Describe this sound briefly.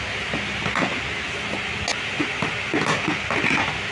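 Metal spoon scraping and knocking against a metal bowl, scooping oily pickle out into a plastic jar.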